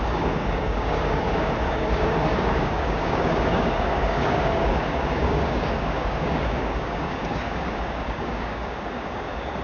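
JR Nambu Line electric commuter train rolling past on the tracks. Its running noise swells to a peak about three and a half seconds in, then slowly fades as the train moves away.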